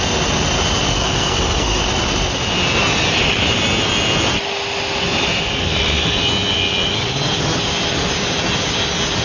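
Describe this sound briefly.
Handheld 4-inch cutoff wheel grinding through a NetGain electric motor's shaft, which a 12-volt battery spins against the wheel so that the cut runs true all the way round: a steady harsh grinding hiss with a high whine.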